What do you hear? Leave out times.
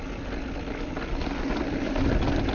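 Mountain bike ridden down a trail: tyres rolling and the bike rattling over the ground, with rumbling wind noise on the microphone and a steady buzz throughout.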